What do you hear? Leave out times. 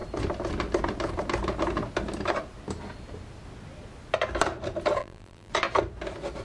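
Small hard clicks and clatter of a hand screwdriver and screws working on a boombox's plastic case.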